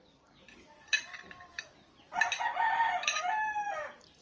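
A rooster crowing once, about halfway through: a single long crow that ends in a falling note. Shortly before it, a sharp clink of a metal fork on a plate.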